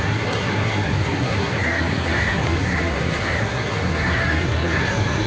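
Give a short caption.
Crows cawing, a string of short caws that often come in pairs, over a steady low background rumble.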